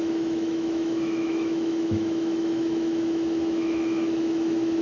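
A steady low hum at one pitch over faint hiss, with two faint brief high tones about two and a half seconds apart and a soft knock about two seconds in.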